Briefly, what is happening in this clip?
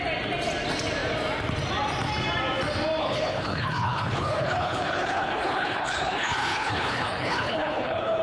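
Live basketball game sound echoing in a gymnasium: a ball dribbled on the hardwood floor, sneakers squeaking, and indistinct voices of players and onlookers calling out.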